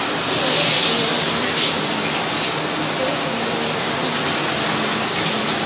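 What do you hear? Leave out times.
Handheld shower head spraying water over a puppy and onto the shower floor: a steady hiss of running water.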